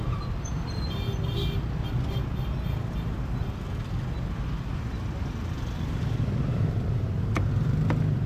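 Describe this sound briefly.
Steady low street-traffic rumble.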